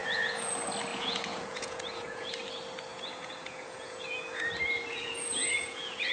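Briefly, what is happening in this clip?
Several songbirds chirping and singing, many short quick chirps overlapping with a few high thin whistles, over a faint steady hum.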